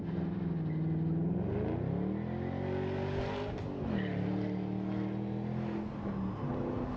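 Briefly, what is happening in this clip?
2008 Shelby GT500KR's supercharged 5.4-litre DOHC V8, heard from inside the cabin, accelerating hard.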